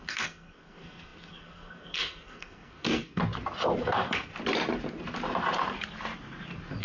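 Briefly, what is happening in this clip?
Irregular clicks, knocks and clatter of an Ethernet power switch's metal chassis and circuit board being handled and pulled apart by gloved hands, coming in clusters with quieter pauses between.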